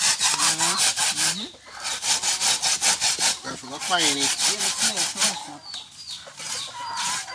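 Coconut being grated on a hand grater: fast, even rasping strokes, about five a second, slackening in the second half.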